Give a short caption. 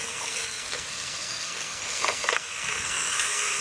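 Several radio-controlled on-road race cars running laps, their motors making a high-pitched whine that rises and falls in pitch as the cars speed past and brake for the turns.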